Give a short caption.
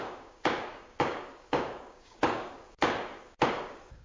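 Hammer blows on wood as the steamed oak board is secured in the wooden bending jig.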